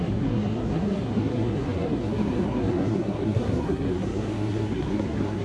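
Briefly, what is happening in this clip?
Loaded freight train gondola cars carrying pipe rolling past: a continuous rumble of steel wheels on rail.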